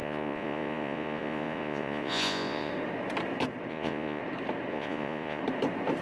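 Steady hum inside a stopped car's cabin, its engine and fan running. A short hiss comes about two seconds in, and a few sharp clicks near the middle and end.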